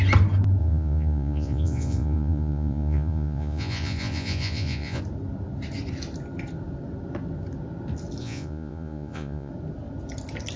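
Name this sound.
kitchen faucet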